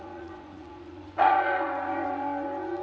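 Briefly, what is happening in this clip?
Clock-tower bell striking the hour.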